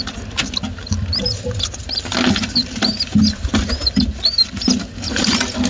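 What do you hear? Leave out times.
Pigeon squabs begging with thin high-pitched squeaks while an adult feeds them beak to beak, over scuffling and feather rustling in the nest.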